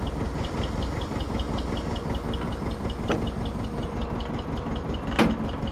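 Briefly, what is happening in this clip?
An old tractor's engine idling steadily while its crane loads logs onto a timber trailer.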